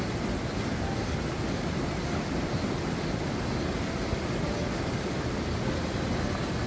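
Small mountain-stream waterfall, water rushing steadily through a narrow rock chute into a pool.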